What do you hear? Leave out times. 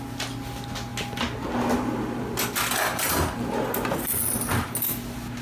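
Wooden kitchen drawer of cutlery pulled open and rummaged.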